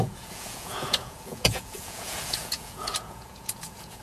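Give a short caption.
Plastic clicks, taps and knocks from the overhead room-lamp console of a Kia Amanti being pushed and worked into the headliner by hand.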